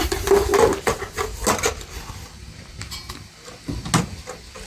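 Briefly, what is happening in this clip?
Metal cups and a pot being washed by hand in a basin of water: water sloshing and splashing, with clinks and a few sharp clatters of metal against metal.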